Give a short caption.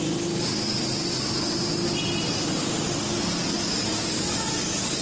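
L6036 quadcopter's small electric motors and propellers running steadily in flight, a continuous buzzing drone of spinning rotors.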